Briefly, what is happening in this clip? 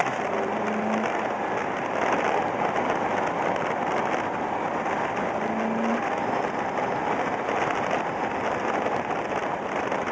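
A car driving along a rural road: a steady, rough rush of tyre and wind noise.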